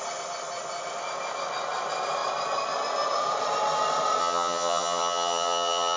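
Recorded Class 66 EMD two-stroke diesel engine sound from an ESU LokSound decoder, played through a model locomotive's small onboard speaker as the model runs with its train. The engine tones rise in pitch and get a little louder from about a second in.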